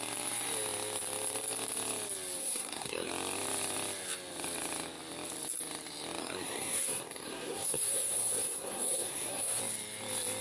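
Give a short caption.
Backpack two-stroke brush cutter running with a metal blade through tough grass, its engine speed rising and falling as it cuts. There are a few sharp clicks.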